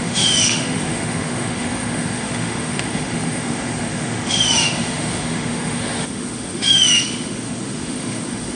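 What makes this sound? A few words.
bird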